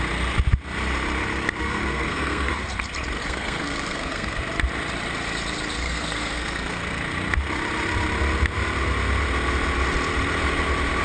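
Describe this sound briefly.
Go-kart engine heard from the kart itself, running hard at racing speed, its revs rising and falling again and again as it brakes and accelerates through the corners. Several short, sharp clicks come through at odd moments.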